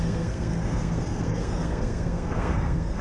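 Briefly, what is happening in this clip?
Personal watercraft (jet ski) engine running under way.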